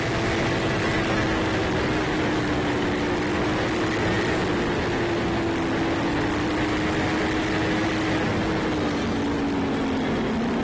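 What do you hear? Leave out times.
Snowmobile engine running loud and close at trail speed, its pitch rising and falling as the throttle changes.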